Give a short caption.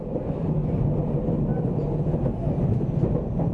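Steady running noise inside a JR 313 series 8000-subseries EMU motor car (KuMoHa 313-8502), wheels on rail and body rumble.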